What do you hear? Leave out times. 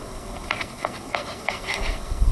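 Knife and fork carving a cooked steak on a cutting board: irregular sharp clicks of the blade and fork tines against the board.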